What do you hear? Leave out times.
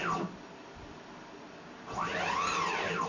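Closed-loop NEMA 34 stepper motor driving the mill's X-axis ballscrew in two rapid jog moves.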